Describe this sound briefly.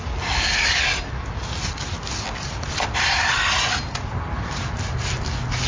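Knife sawing through a grilled steak on a cutting board.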